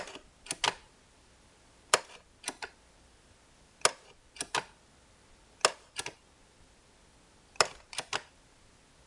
Sound effects > Objects / House appliances
OBJOffc-Blue Snowball Microphone, CU Stapler, On Paper, No Staple Nicholas Judy TDC
A stapler stapling on paper with no staple.